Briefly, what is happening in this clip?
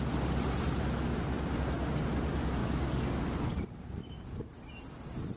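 R160A subway train running on the tracks.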